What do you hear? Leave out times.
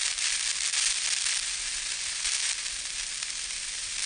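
Crackling, hissing noise, mostly high-pitched, that swells and dips in patches.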